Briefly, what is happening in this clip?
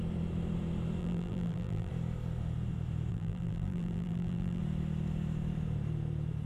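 Yamaha R15 VVA motorcycle's single-cylinder engine running at a steady cruise.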